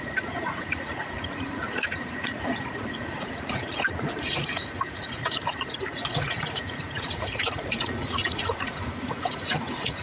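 Kitchen tap running in a thin stream into a steel bowl of water in a sink, with scattered small splashes and clicks as a whole tilapia is rubbed and rinsed under the stream.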